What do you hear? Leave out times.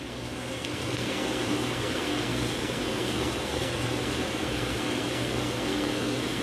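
Steady room background noise: a continuous mechanical hum with a low drone and faint hiss, like an air conditioner or fan running.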